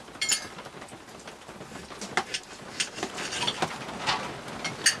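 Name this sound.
cat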